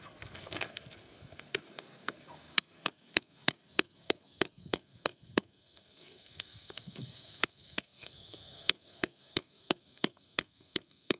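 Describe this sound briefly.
A metal digging tool picking at hard, gravelly soil.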